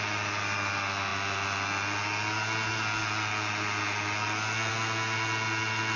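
Zipp Quantum GT scooter engine idling steadily.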